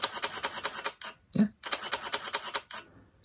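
Fujifilm GFX100's mechanical focal-plane shutter firing in continuous bursts. Rapid clicks, several a second, come in runs of about a second with short pauses between.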